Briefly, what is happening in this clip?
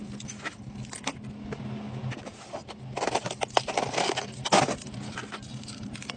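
Metal key rings and plastic self-defense keychains jangling and clicking as they are handled and set into a small plastic case, in scattered irregular clatters with brief rustles of shredded paper filler.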